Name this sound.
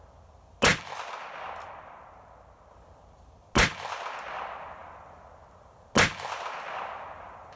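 revolver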